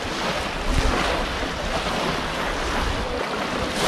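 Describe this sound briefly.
Shallow water splashing and sloshing as many people wade through it and plunge bamboo polo fish traps in, in a stream of uneven splashes.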